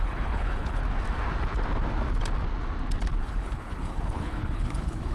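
Steady road-traffic noise from cars on a multi-lane arterial road, heard from a cargo bike riding on the path beside it. Under it is a low, gusting rumble of wind on the microphone, and a few light clicks come through.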